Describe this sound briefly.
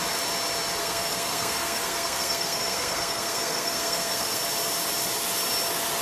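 Stick vacuum cleaner running steadily as it sucks cat litter granules off a wood floor: an even rush of air with a steady high whine from the motor.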